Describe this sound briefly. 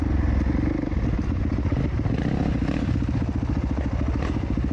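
Dirt bike engine running close by, heard from the rider's own machine, its sound swelling and easing with the throttle as the bike rides a rough dirt trail.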